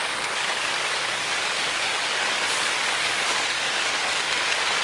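Steady rain falling, an even hiss with no separate sounds standing out.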